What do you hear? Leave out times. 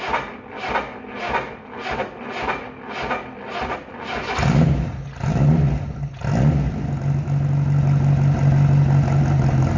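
Fiat Abarth 850 TC's rear-mounted four-cylinder engine cold-started after a month standing.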